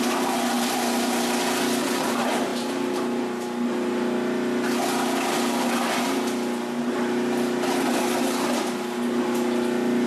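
Robot Coupe commercial food processor running with a steady motor hum while cabbage is pushed down its feed tube and shredded. It comes in three louder spells of shredding noise: shortly after the start, around four and a half seconds in, and around seven and a half seconds in.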